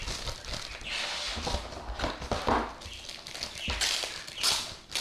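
Clear LDPE plastic bag crinkling and rustling as headphones are slid out of it, with a few louder crackles in the second half.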